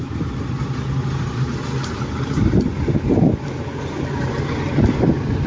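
Kubota DC-105X tracked combine harvester's diesel engine running steadily as the machine crawls up a bank, with a few sharp clicks between about one and a half and four and a half seconds in.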